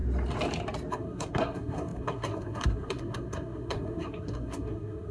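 Light, irregular clicks and taps of kitchen utensils and containers being handled on a countertop, about three or four a second, with a louder knock about one and a half seconds in and a dull thud about a second later.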